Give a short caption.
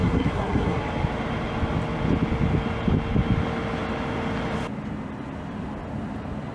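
Stadler Citylink tram-trains running on the line. First a tram passes close by with a loud rumble and a steady hum.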